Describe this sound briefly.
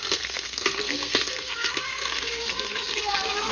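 Curry leaves and mustard seeds crackling and sizzling in hot oil, a dense hiss full of fine pops: the tempering (tadka) for a curry.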